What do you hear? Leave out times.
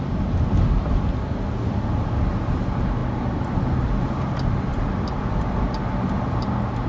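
Car engine and road noise heard from inside the cabin. It starts as a low idle at a stop.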